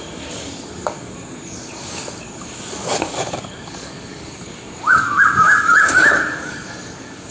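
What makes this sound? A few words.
bird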